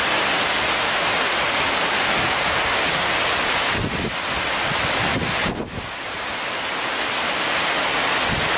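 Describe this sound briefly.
Super typhoon wind, around 225 km/h, with driving rain: a loud, unbroken rush of noise, with gusts buffeting the microphone.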